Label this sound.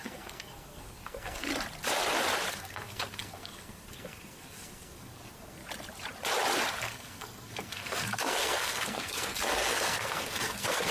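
water splashing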